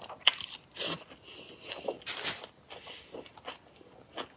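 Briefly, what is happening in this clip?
Close-miked eating of whole marinated prawns: shells cracking as they are pulled apart, with biting and chewing in quick irregular clicks.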